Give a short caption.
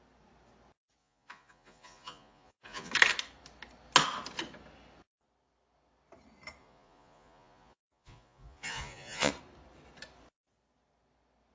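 Kitchen handling sounds: sharp plastic clicks and light knocks of a K-cup pod and containers being handled and set down.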